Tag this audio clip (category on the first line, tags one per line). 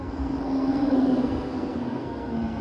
Sound effects > Vehicles
field-recording
Tampere